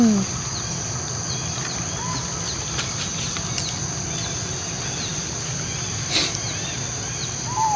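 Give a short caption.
Steady high-pitched insect drone.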